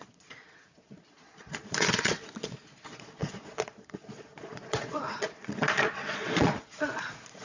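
Cardboard shipping box being opened by hand: tearing and rustling in several short bursts, with a sharp snap about six and a half seconds in, the loudest moment.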